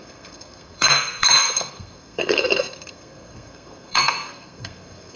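Ceramic plates used as lids knocking and clinking against ceramic bowls as they are lifted off and set down. There are two sharp ringing clinks about half a second in, a short rougher rattle of crockery near the middle, and two more clinks near the end.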